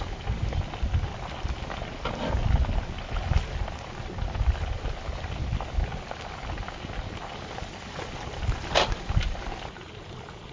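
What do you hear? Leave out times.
Chicken drumsticks deep-frying in a wok of hot oil, a steady bubbling crackle with many small pops.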